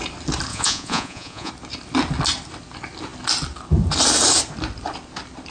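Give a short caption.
Close-miked eating of spicy mixed noodles: three long, loud slurps, with wet chewing and mouth smacks in between.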